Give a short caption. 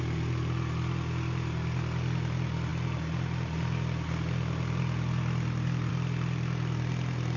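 2009 Yamaha FZ1's inline-four engine idling steadily through a full Micron aftermarket exhaust with Micron headers.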